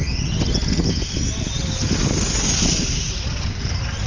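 Loud low rumble of wind buffeting the microphone, with the thin high whine of 1/8-scale electric RC on-road cars' motors rising and falling as they run the track.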